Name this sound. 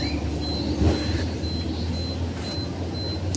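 engine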